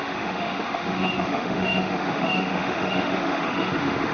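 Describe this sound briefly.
Kubota DC-70 rice combine harvester running steadily as it harvests: its diesel engine and threshing machinery make a continuous mechanical din.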